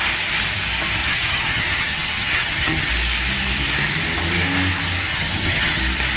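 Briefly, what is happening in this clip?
Raw pork chunks dropped into a hot oiled pan of fried onions, with a sharp knock as they land.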